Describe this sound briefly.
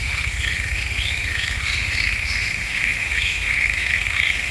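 Dense, steady chorus of many frogs calling from flooded rice paddies, which the recordist takes to be mostly black-spotted pond frogs (tonosama-gaeru), perhaps with other species, and short bird chirps above it.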